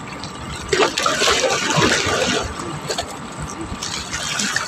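Small sea waves lapping and splashing against breakwater rocks, with a louder splash about half a second in that washes off over the next couple of seconds.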